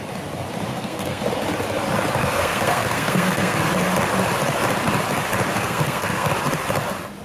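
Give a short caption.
HO-gauge model of a JR Hokkaido Super Hokuto diesel express running past on the layout track.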